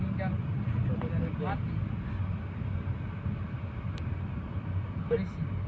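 Steady low road and engine rumble heard from inside a moving car's cabin, with a few brief snatches of talk.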